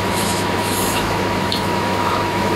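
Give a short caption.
Close-miked eating sounds of a person chewing fried instant noodles with squid and prawns: soft wet mouth clicks and small chopstick taps scattered through.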